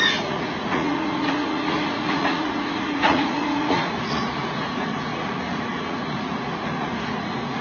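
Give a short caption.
Hydraulic excavator's engine and hydraulics running steadily, with a whining tone that comes and goes as the arm swings a heavy boulder.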